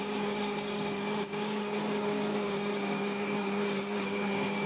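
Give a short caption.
Electric mixer grinder blending banana pieces, milk and dates in a small steel jar into a milkshake.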